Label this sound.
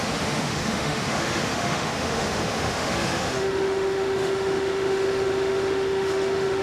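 construction machinery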